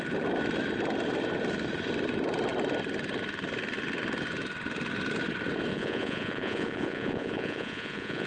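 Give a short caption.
Two-wheel walking tractor's single-cylinder diesel engine running steadily under heavy load, pulling a trailer of rice sacks that is stuck in soft paddy ground.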